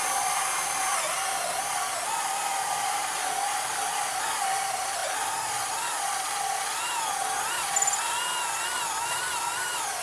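Kobalt XTR brushless hammer drill in drill mode on speed 2, driving a 3-inch hole saw through a wooden board under load. Its motor whine wavers up and down in pitch as the saw bites and eases, with a brief click about seven and a half seconds in.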